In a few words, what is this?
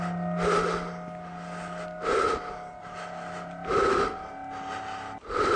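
gasp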